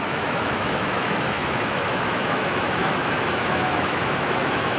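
Steady, even rush of the Düden waterfall pouring into its pool.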